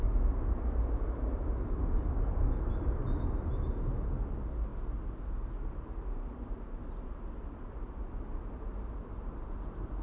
ratingen, kaiserswertherstr, feldweg
flugzeugüberflug an freiem feld, nahe autobahn 52, morgens
soundmap nrw:
social ambiences/ listen to the people - in & outdoor nearfield recordings